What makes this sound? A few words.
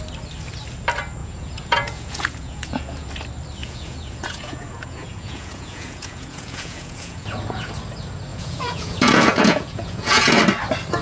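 chicken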